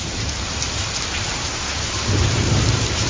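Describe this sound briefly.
Steady rainfall.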